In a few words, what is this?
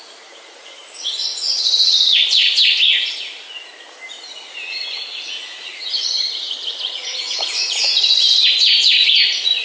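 bird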